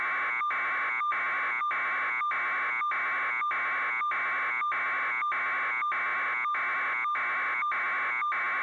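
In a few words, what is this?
buzz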